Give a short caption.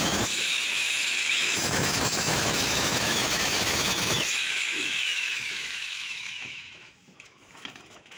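A handheld circular saw trims the edge of a pressed plywood door.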